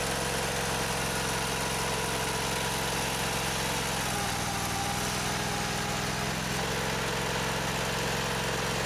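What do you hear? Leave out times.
Engine of a Stone Mason M-50 hydraulic stone splitter running steadily.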